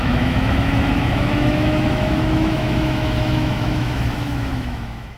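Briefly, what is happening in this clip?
Volvo FH16 750's 16-litre straight-six diesel engine running at low speed.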